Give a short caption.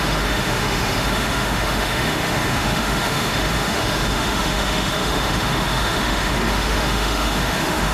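LPKF ProtoMat S63 PCB milling machine cutting the bottom copper layer of a plated circuit board.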